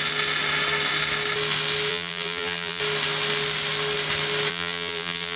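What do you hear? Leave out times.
MIG welding arc laying a continuous weld on a steel truck frame.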